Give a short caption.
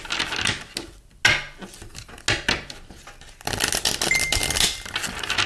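A tarot deck being riffle-shuffled by hand, the cards rattling in two fast runs of clicks.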